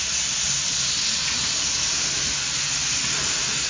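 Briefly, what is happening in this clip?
Steam locomotive.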